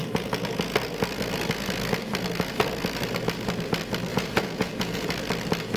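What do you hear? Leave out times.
Wayuu kasha, a large wooden drum with rope-laced hide heads, beaten with two sticks in a fast, unbroken rhythm of sharp strokes over the drum's low ring.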